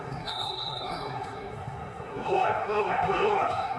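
Basketball game sounds in an echoing gym: a ball bouncing on the hardwood court, a high steady squeak lasting about a second near the start, then voices calling out loudly in the second half.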